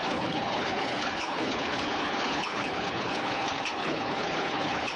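French fry production line machinery running: a steady whirring noise with a thin, even whine and scattered light clicks and rattles, from the mesh-belt conveyor's geared motor and the line's blowers.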